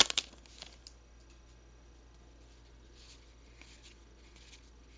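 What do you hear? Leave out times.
Baseball trading cards being handled.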